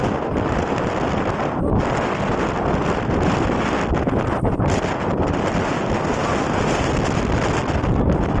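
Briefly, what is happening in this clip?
Wind buffeting a phone microphone on the open deck of a moving ferry: a loud, uneven rush with gusts.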